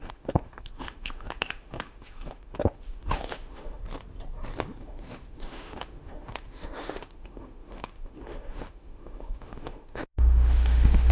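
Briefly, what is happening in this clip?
Close-up crunching, biting and chewing of a frozen ring-shaped treat, a dense run of sharp crackles and cracks.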